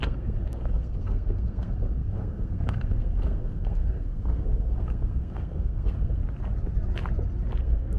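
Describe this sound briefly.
Footsteps on a paved path, a string of short irregular clicks and scuffs over a steady low rumble, with faint voices of people in the distance.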